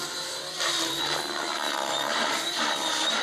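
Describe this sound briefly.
Mikado Logo 600 electric RC helicopter in flight: rotor blades and electric motor whining and whooshing, the pitch rising and falling over and over as it manoeuvres. A few brief knocks come through.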